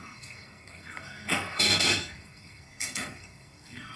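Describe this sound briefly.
A cat eating from a plastic food bowl on a tile floor.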